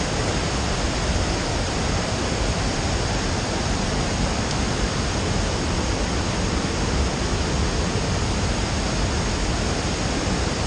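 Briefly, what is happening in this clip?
Steady rush of flowing river water, an even hiss that keeps the same level throughout.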